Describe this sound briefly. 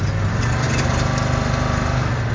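Prerunner truck's engine running while driving at speed, heard from inside the cab over road and wind noise.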